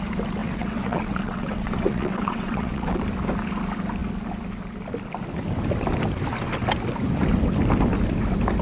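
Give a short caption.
Boat's outboard motor idling with a steady low hum.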